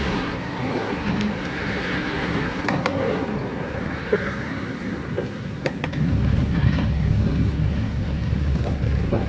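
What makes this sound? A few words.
traffic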